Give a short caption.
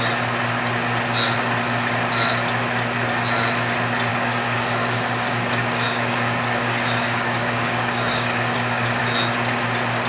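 Belt-driven fly cutter spinning at speed on a rose engine ornamental lathe, cutting into ash: its motor gives a steady hum under a whirring hiss.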